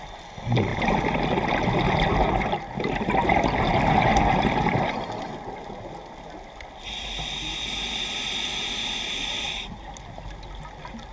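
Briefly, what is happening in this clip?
Scuba diver breathing through a regulator underwater: a short hissing inhalation alternates with a longer, louder rush of bubbling exhalation, a few breaths in turn.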